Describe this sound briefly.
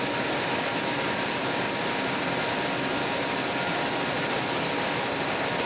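Steady rushing noise inside a moving light rail car: running noise of the train with a faint steady whine, unchanging in level throughout.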